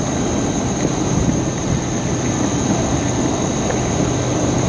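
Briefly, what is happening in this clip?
Steady wind and choppy water around a kayak on open water, with irregular low rumbling and a thin, constant high-pitched tone over it.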